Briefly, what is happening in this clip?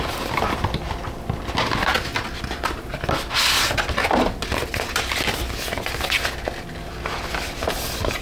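Hands handling luxury packaging: paper and cardboard rustling and crinkling in irregular bursts, with sharp taps and clicks as items are moved and set down.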